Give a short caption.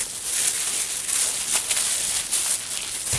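Wet wool felt being rubbed by hand and rolled with a ribbed rolling pin over bubble wrap while fulling a slipper blank: steady plastic rustling and swishing.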